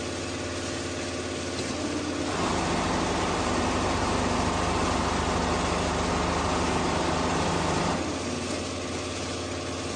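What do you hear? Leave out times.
Richpeace four-head CNC sewing machine stitching quilted patterns into fiber-filled jacket panels: a steady mechanical hum of the running sewing heads and moving frames. It grows louder for three long stretches and eases back in between.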